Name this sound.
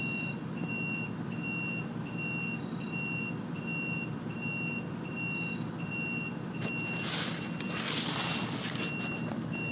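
backup alarm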